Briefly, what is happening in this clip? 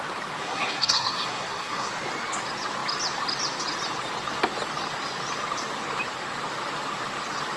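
Forest ambience.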